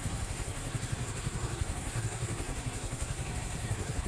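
Motor scooter engine idling with a steady, fast, even putter.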